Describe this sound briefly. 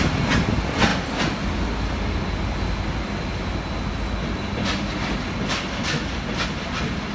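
Two coupled diesel locomotives running past and pulling away, their engines a steady low hum.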